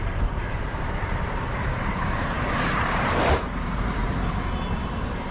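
Street traffic: a steady rumble of engines and tyres, with one vehicle's noise swelling as it passes and peaking about three seconds in.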